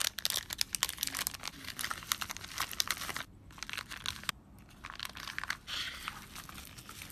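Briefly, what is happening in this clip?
Thin plastic zip-lock bags and a plastic bubble mailer crinkling and rustling as they are handled and packed, in irregular bursts with a few brief pauses.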